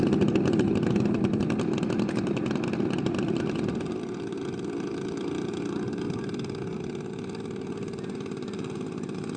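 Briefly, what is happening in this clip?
Twin engines of a giant-scale radio-controlled Grumman S-2 Tracker model running steadily at low power.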